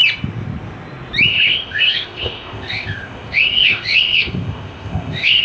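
Cockatiels chirping in short clusters of quick calls, repeated about every two seconds.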